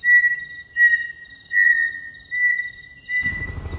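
Insect chirping, like crickets at night: five short chirps, about one every three-quarters of a second, over a steady high hiss.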